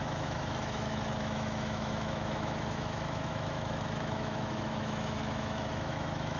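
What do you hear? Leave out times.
Zero-turn riding mower and a tow-behind leaf vacuum's engine and blower running together steadily while the vacuum draws leaves up through its hose.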